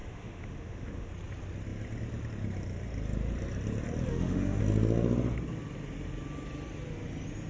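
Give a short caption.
Road traffic passing along a city street: a steady low rumble of engines.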